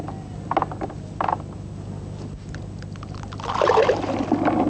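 Carp groundbait of grains and balls scooped by hand from a plastic bucket and thrown onto a river, rattling in the bucket and landing on the water in spatters of small splashes: a couple of short rattles about a second in, then a longer spatter near the end.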